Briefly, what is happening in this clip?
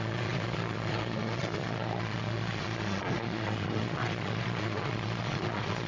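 Hitachi Zaxis 170W wheeled excavator's diesel engine running steadily as the machine digs, its note growing louder a few times as the boom and bucket work. Scattered knocks and clanks from the bucket working the soil.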